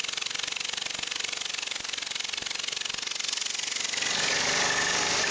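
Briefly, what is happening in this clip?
Acrylic single-cylinder compressed-air engine running at high speed, its exhaust puffs coming so fast they blur into one dense, steady rattle.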